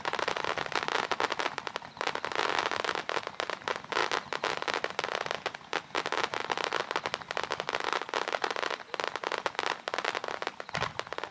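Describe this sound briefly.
Fireworks barrage: dense, continuous crackling and popping from many small shells and ground fountains going off together.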